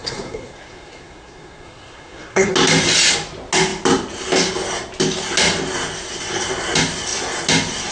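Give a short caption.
A utensil knocking and scraping against a large stainless steel stockpot as its contents are stirred.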